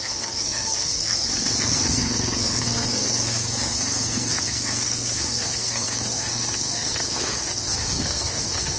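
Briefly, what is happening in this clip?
Steady, high-pitched chorus of insects such as cicadas or crickets droning without a break.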